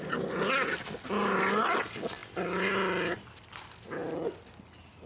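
Staghound–pit bull cross puppies play-fighting, growling and barking in a string of about five short calls, some rising in pitch.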